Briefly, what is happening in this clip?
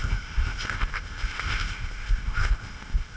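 Mountain bike riding over a rough, leaf-covered dirt trail. A constant low rumble is broken by frequent sharp knocks and rattles as the bike goes over roots and rocks.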